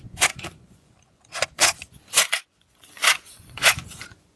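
Sharp metallic clicks and clacks, about seven spaced irregularly over a few seconds, as the flat 47-round pan magazine is set onto the top of a DPM light machine gun and latched into place.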